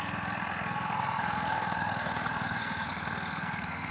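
Small engine of a railway inspection motor trolley running steadily as the trolley passes and moves away, a little quieter near the end.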